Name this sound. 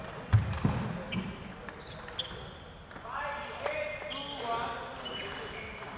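table tennis ball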